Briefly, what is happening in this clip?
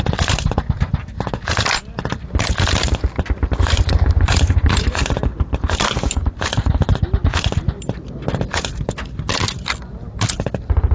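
Close-range machine-gun and rifle fire: single shots and short rapid bursts, going on the whole time.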